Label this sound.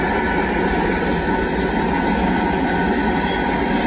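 freight train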